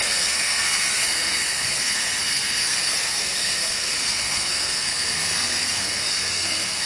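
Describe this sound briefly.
Steady hiss of steam escaping from a standing steam locomotive.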